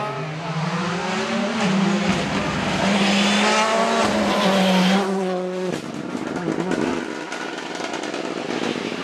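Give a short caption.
Rally car engines at full throttle, the engine note climbing through each gear with quick breaks at the upshifts, as a series of cars pass one after another.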